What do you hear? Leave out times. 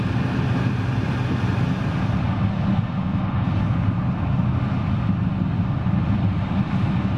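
John Deere 9560STS combine running under load as it harvests corn and unloads grain, together with the tractor pulling the grain cart alongside. The result is a steady mechanical drone with several held tones that stays even throughout.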